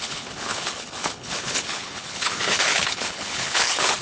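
Bubble wrap crinkling and crackling irregularly as it is handled and peeled off a wrapped figure.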